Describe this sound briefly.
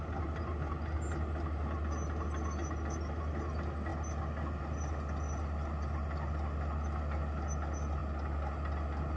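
Komatsu crawler bulldozer's diesel engine running steadily under load as the dozer pushes a pile of gravel with its blade.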